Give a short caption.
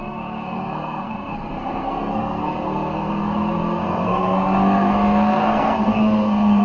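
Ducati Monster 696's air-cooled L-twin engine pulling as the motorcycle accelerates out of a bend.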